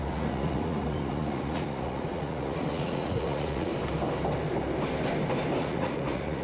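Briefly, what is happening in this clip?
Interior running noise of a Class 150 diesel multiple unit at speed: a steady drone from its underfloor diesel engine and rumble of wheels on rail.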